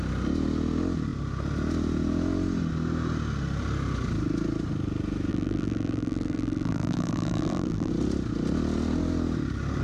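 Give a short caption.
Husqvarna FE350 350cc single-cylinder four-stroke dirt bike engine, uncorked with an aftermarket power kit, running under load on a trail ride.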